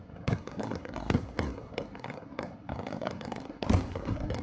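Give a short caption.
Aerial fireworks display: a rapid barrage of shell bursts with crackling, packed close together for most of the time.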